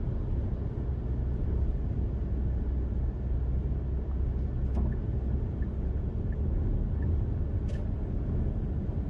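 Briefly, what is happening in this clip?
A car cruising on a highway: steady low tyre-and-road rumble with engine drone, and a few faint clicks scattered through it.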